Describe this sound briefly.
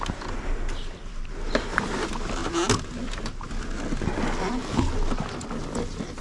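Rustling, knocks and clicks as a rider and passenger climb onto a motorcycle, over a steady low rumble.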